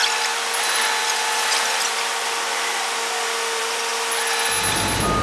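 Steady machinery hum from construction equipment, with a few sharp metallic clicks at the start. About four and a half seconds in it changes abruptly to a lower engine rumble.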